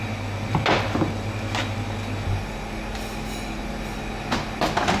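A few sharp knocks and clinks of kitchenware being handled on a counter, the loudest about a second in and a quick cluster near the end, over a steady low hum.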